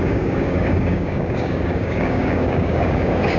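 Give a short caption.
Helicopter flying overhead: a loud, steady, low rotor and engine rumble.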